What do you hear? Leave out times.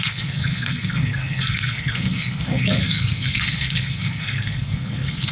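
Swamp-side outdoor ambience: a steady high-pitched insect drone with many short, scattered bird chirps. A few faint clicks or rustles come now and then.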